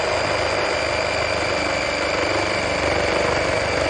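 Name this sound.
reciprocating saw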